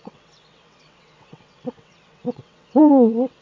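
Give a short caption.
Male Eurasian eagle-owl giving courtship calls.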